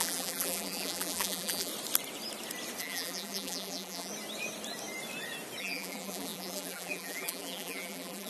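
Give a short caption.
Birds singing in a pine forest: faint, scattered short chirps and trilled phrases from several birds.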